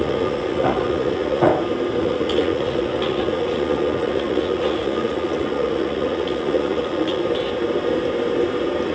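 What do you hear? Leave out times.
Fu yung hai egg omelette deep-frying in a wok of hot oil, the oil sizzling steadily. A metal spatula scrapes and knocks against the wok a few times.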